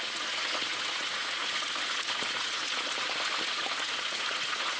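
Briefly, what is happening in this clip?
Chicken wings frying in hot oil: a steady, dense sizzle with fine crackling.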